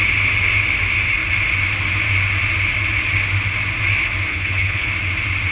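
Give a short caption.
Motorcycle at road speed: a steady rush of wind and road noise over a low, even engine hum.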